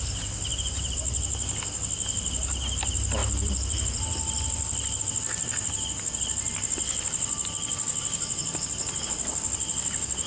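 A night-time insect chorus: several high-pitched, rapidly pulsing trills layered over one another and sounding steadily. A low rumble sits underneath for about the first half.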